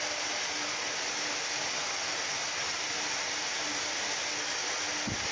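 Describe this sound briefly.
Steady whirring of a running ceiling fan, with a faint hum.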